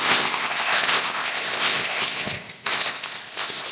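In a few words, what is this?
plastic wrapping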